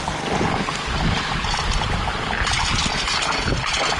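Wind rumbling on the microphone while a gaffed Spanish mackerel thrashes and splashes at the boat's side, with a few sharp splashes or knocks from about two and a half seconds in.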